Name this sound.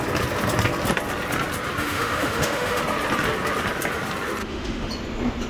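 mine cart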